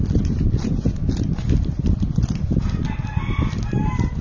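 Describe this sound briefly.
Thin plastic courier pouch crinkling and rustling as it is cut open and pulled apart by hand, with rubbing noise from the handling.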